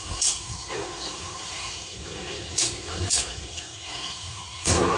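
A few sharp metallic clicks, then about five seconds in a steady hiss of gas starts suddenly and keeps going.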